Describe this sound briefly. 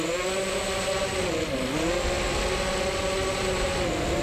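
FPV racing quadcopter's brushless motors and propellers whining, their pitch rising and falling over and over with the throttle, picked up by the camera on board the drone.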